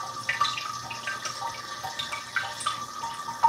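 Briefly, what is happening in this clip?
Tabletop ceramic cascading fountain: water trickling from pot to pot and dripping into the bottom basin in a steady, irregular patter of small drips, with a faint steady tone underneath.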